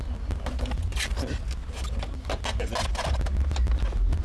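Scattered clicks, knocks and scrapes of a plastic door panel being handled and pressed into place against the door, over a low steady rumble.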